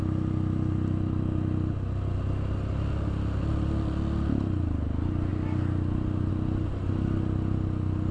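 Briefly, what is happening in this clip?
Motorcycle engine running steadily while riding along a road.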